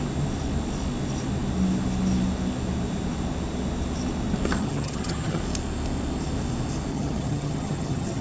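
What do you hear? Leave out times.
Electric nail drill (e-file) running steadily with a fine bit, pushing back a cuticle; a low hum whose pitch shifts briefly now and then.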